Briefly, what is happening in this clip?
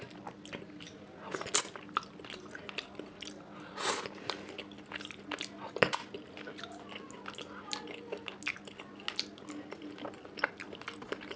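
Close-miked eating sounds: wet chewing, lip smacks and mouth clicks as a mouthful of fish curry and rice is eaten, irregular and continuous. A steady low hum runs underneath.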